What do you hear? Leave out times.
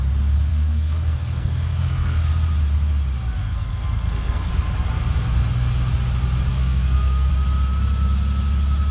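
Scania DC9 9-litre inline-six bus engine pulling under way with a loud, high-pitched whistle from a leaking turbocharger.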